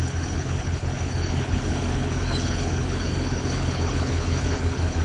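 Steady low rumble of a car ferry's engines under way.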